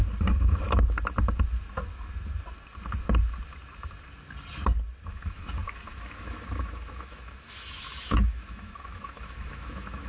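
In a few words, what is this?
scooter engine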